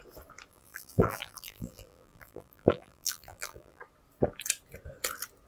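Close-miked chewing of braised sheep-head meat: irregular wet smacks and clicks, with a few louder ones about a second and a half apart.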